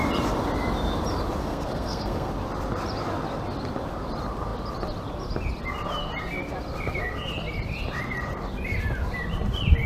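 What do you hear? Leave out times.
Street ambience on foot.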